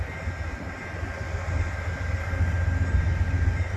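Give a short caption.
Two Amtrak GE P42 diesel locomotives running as the train passes.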